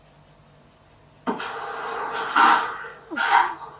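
Playback of audio recorded by a CCTV microphone on a DVR, heard through a TV speaker: a noisy hiss starts abruptly about one and a half seconds in, with two louder bursts of sound near the end.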